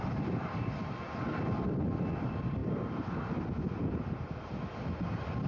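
Jet engines of an ANA Boeing 787 (Rolls-Royce Trent 1000) running loud as the airliner rolls down the runway. A continuous heavy rumble with a faint steady whine, and uneven low buffeting from strong wind on the microphone.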